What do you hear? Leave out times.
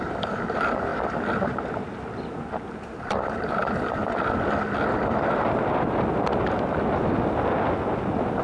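Riding noise picked up by a bicycle-mounted camera.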